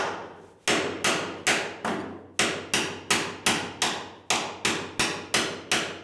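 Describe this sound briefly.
Hammer striking a steel drift held against a car door hinge pin.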